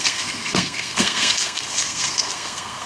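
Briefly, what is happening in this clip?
Small birds singing in the background, with quick high trills of rapidly descending notes several times, over a Labrador puppy's faint rustling in grass and fallen leaves.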